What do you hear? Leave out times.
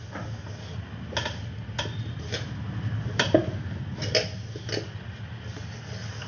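A hand mixing dry spice powders and flour in a bowl: rubbing and stirring with irregular sharp clicks and scrapes against the bowl, over a steady low hum.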